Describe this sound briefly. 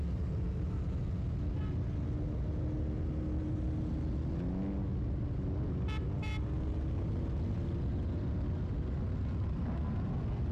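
Loud, steady low rumble of a motor vehicle or road traffic.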